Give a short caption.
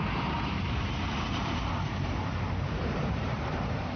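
Airbus A380 jet engines on a low landing approach: a rumble that builds as the airliner nears, with a high engine whine that glides down in pitch.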